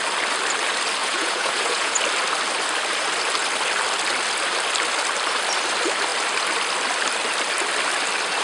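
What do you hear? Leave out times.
A river flowing over stones, a steady, even rush of water.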